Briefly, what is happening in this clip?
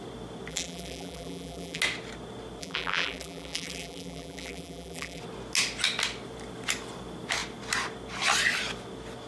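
Scattered metallic clicks and clacks of an FK Brno PSD pistol being field-stripped by hand.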